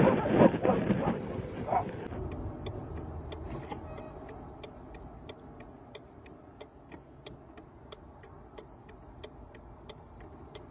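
Loud rushing noise with a few sharp knocks for nearly three seconds, then, after a cut, a faint steady ticking of a few clicks a second.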